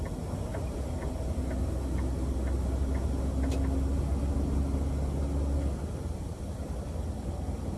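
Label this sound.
truck engine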